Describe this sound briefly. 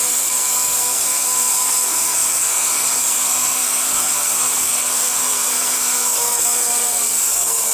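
Heavy-duty electric blender with steel bushings running at full speed, its stainless steel jar grinding whole garam masala spices (cinnamon, cloves, cardamom) to powder: a steady high motor whine with a hiss.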